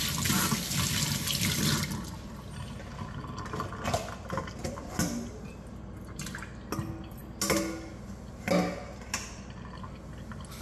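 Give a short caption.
Kitchen tap running into a stainless steel sink as raw beef is rinsed by hand, water splashing over hands and meat. The flow is much quieter through the long middle stretch.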